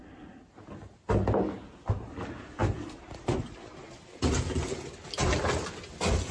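Footsteps scuffing and crunching on dry dirt and rock in a narrow rock passage, starting about a second in, with irregular scrapes roughly once or twice a second.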